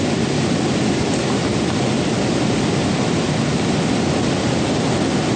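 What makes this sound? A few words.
river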